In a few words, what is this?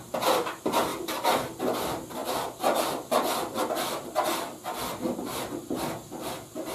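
rasp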